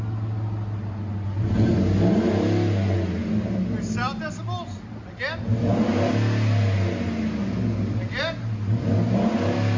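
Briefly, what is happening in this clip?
Ford F-150's 5.4L Triton V8 running through a Flowmaster Super 44 muffler, blipped repeatedly: about six quick revs rise over the idle in the first two-thirds.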